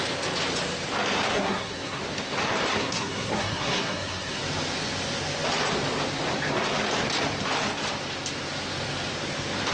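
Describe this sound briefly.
CAT 320D hydraulic excavator's diesel engine running steadily under load while its steel bucket scrapes and knocks against large rocks, with repeated clattering thuds of stone, including boulders dropped into a steel dump-truck body.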